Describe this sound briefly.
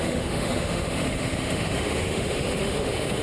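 Onboard sound of a small oval-track race car's engine under way.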